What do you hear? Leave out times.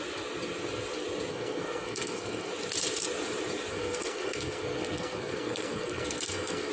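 Steady hum of a running air fryer, with scattered light ticks as raw white sesame seeds are sprinkled onto the fish and foil in its basket.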